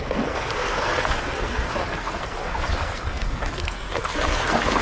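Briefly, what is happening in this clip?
Kayak paddle strokes.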